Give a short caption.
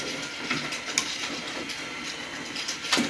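Battery-powered smart curtain motors driving the curtains closed along the rail: a faint steady motor whine with irregular clicks from the curtain hooks sliding along the rail.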